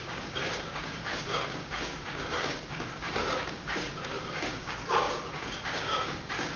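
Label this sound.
breathing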